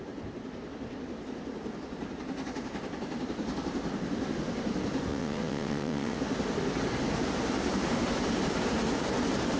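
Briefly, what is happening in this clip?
LMS Princess Coronation Class 4-6-2 steam locomotive No. 46233 Duchess of Sutherland approaching and passing at speed.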